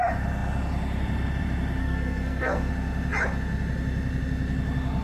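New Holland Workmaster 40 tractor's three-cylinder diesel engine running steadily as it drives off. A dog barks twice at the start and twice more about two and a half seconds in.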